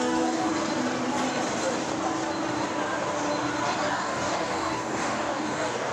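Shopping-mall ambience: a steady hubbub of indistinct voices over a continuous background rumble and hum.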